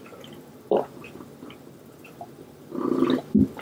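A man drinking beer from a glass, with a gulp about a second in. Near the end comes a breath and a soft knock as the glass is set down on the table.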